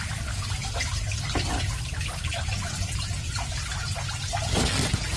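Ginger fish sauce trickling from a container onto a plate of fried fish, with small drips over a steady background hiss. A single sharp knock near the end.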